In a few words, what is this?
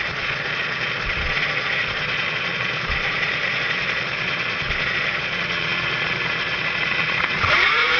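snowmobile engine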